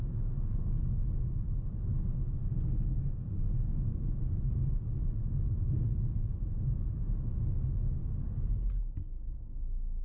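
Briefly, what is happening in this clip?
Škoda Octavia 1.9 TDI four-cylinder turbo-diesel running under way, a steady low rumble mixed with road noise.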